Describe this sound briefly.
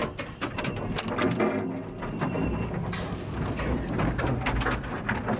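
Inside a van's cab driving slowly over a rough dirt track.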